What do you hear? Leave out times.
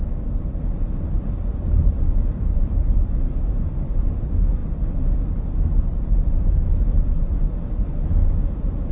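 Steady low rumble of a car driving at road speed, heard from inside the cabin: tyre, road and engine noise.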